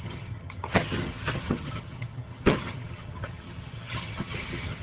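Empty cardboard boxes being handled and moved about, with two sharp knocks, one about a second in and one past the middle, and lighter taps and rustling between them.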